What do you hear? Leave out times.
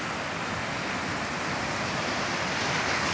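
Ocean surf.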